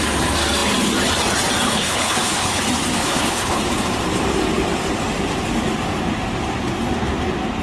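Toy electric trains running on a model railway layout, a steady rolling noise that slowly grows quieter.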